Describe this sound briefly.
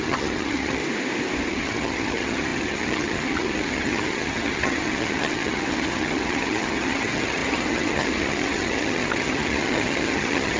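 Water in a shallow, rocky creek flowing steadily, a continuous rushing sound.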